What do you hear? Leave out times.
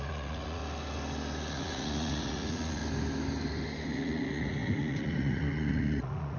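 Diesel engine of a parked semi delivery truck running at a steady idle.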